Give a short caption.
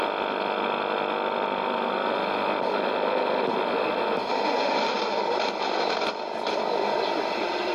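Shortwave radio reception of a weak AM broadcast on 4840 kHz through a Sony ICF-2001D: a faint voice buried in steady static and hiss, with steady whistles, on a 30 m long-wire antenna.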